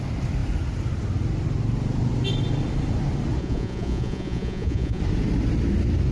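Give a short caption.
Road traffic on a city street.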